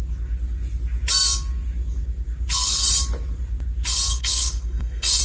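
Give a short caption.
Compressed air hissing through a trigger inflator gun into the Schrader valve of a water heater expansion tank, in seven short squeezes with the later ones shorter, topping up the tank's air pre-charge to match the home's 58 psi water pressure. A low steady hum runs underneath.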